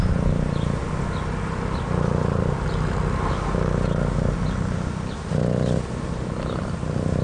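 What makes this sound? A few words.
cat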